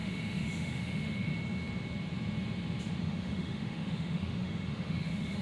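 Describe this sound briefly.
Interior rumble of a CTA 5000-series Bombardier rapid-transit car slowing into a station.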